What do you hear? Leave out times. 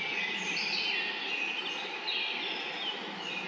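Small birds chirping and trilling in many short, quick phrases over a steady hiss of background noise.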